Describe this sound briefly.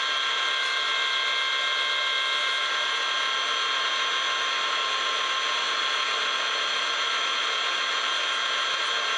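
Metal lathe running at a steady spindle speed, a constant whine of several steady pitches from its motor and gearing, with the trepanning tool set up to cut into a spinning block of acetal.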